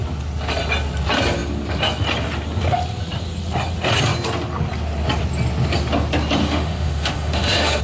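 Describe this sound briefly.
Tracked hydraulic excavator's diesel engine running steadily, with irregular clanks and knocks from the machine as it works.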